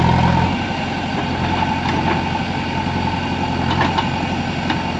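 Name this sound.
backhoe loader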